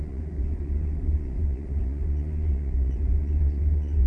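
Steady low rumble of room background noise in a pause between speech, with no other distinct sound.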